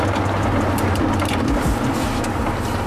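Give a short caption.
Engine and road noise heard from inside a vehicle's cab while driving, a steady low hum that grows gradually quieter, with scattered small clicks.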